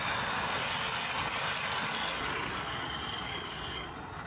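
Steel knife blade being ground on a belt-driven grinding wheel, a steady grinding hiss that drops away about two seconds in, leaving quieter background noise.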